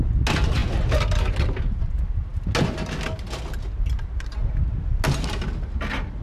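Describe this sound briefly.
Pieces of scrap metal being tossed onto a scrap pile, landing in loud, irregular crashes and clanks that ring briefly, over a steady low engine rumble.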